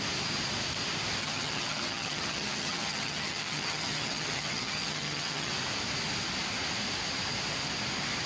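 Steady outdoor background hiss with a faint, even high-pitched drone and no distinct events.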